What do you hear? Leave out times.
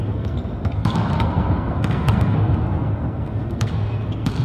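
Volleyballs being spiked and slapping off the court floor in a large indoor arena: a series of sharp, irregular smacks.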